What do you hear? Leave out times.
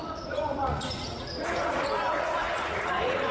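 Basketball being dribbled and bounced on a hardwood gym floor, with voices calling out and echoing through the large hall.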